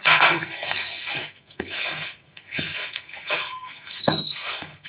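Hands mixing flour with a milk-and-oil liquid in a plastic bowl: irregular rustling strokes of dough being worked, the loudest just after the start.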